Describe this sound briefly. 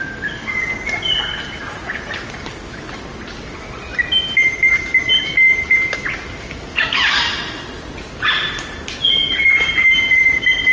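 A group of crimson rosellas calling: harsh chattering and squeaky calls mixed with clear, bell-like whistled notes.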